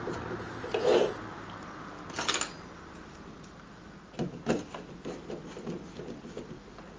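Hand screwdriver driving screws to fix a mounting holder onto a PC cooler fan: faint scraping and scattered small clicks, with one sharper clink about two and a half seconds in.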